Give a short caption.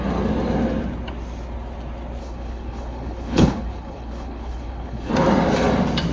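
A few separate sharp knocks and clicks, about four spread out, with soft swishing sounds between them, of the kind made by doors or drawers being handled.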